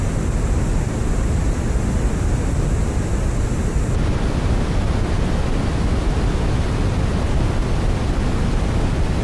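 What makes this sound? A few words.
pink noise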